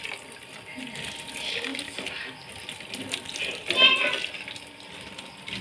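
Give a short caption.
Kitchen tap running into a stainless steel sink, the stream splashing on a plastic basin as it is rinsed.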